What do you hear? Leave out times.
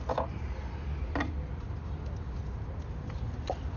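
Scattered sharp clicks and knocks, about nine in all, as the plastic ignition coils are pulled out of a 2017 Chevy Cruze engine's cylinder head and handled. A steady low rumble runs underneath.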